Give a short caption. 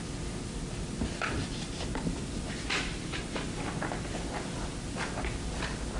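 Scattered light clicks and taps of typing and clicking on a laptop at a podium.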